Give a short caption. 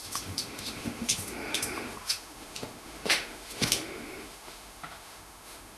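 Six-week-old puppies scuffling and play-wrestling in a padded dog bed on a wooden floor: scattered clicks and taps of paws and claws.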